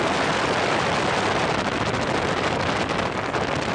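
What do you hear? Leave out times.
Small helicopter in low flight, heard from a camera mounted outside the cabin: a steady, loud rush of wind over the microphone mixed with the running rotor and engine.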